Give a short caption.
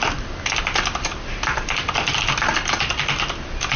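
Typing on a computer keyboard: quick, irregular keystrokes in runs broken by brief pauses.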